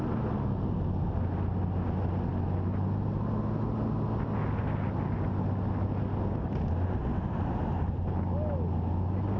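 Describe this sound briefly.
Airboat engine and aircraft-style propeller running at speed, loud and continuous, its pitch swelling and dipping with the throttle a few times.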